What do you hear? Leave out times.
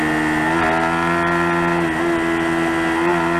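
Suzuki GSX-R150's single-cylinder engine running under load through mountain bends, the revs rising and falling with the throttle.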